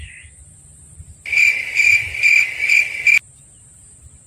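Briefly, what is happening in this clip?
Insects calling in a swamp.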